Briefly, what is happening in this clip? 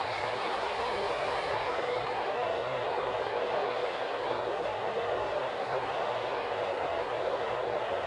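River water rushing over a small stone weir beneath a footbridge: a steady, unbroken rush of falling and flowing water.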